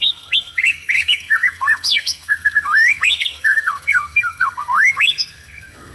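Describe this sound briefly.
Songbirds singing in a fast, varied stream of chirps, trills and whistled glides.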